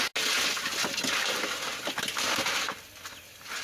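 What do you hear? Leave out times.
A pile of raw chicken feet being rubbed and turned over by hands in a large aluminium basin.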